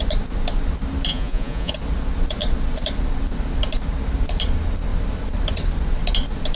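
Computer mouse clicking in irregular single clicks, roughly two a second, including right-clicks that open a context menu, over a faint steady low hum.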